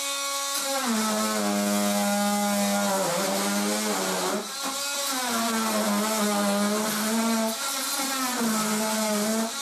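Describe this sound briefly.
Makita cordless oscillating multi-tool cutting through an old window-frame upright, its motor whine wavering in pitch as the blade bites.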